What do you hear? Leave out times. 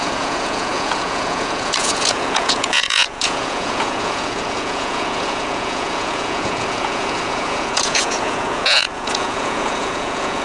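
Steady tyre and engine noise heard inside a car's cabin at about 120 km/h on a wet motorway.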